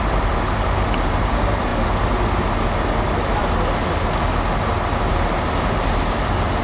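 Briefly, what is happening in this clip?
HST (InterCity 125) passenger train running along the far platform, giving a steady, even noise without any distinct knocks or horn.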